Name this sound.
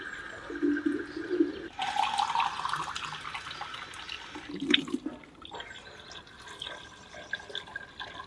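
pouring water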